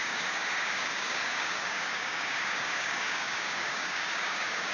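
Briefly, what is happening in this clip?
Heavy rain and hail pelting down in a loud, steady, dense hiss.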